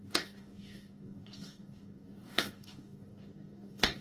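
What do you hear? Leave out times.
Kitchen knife cutting through hard raw potato wedges on a cutting board: a sharp knock each time the blade goes through and hits the board, about thirteen at uneven intervals, over a steady low hum.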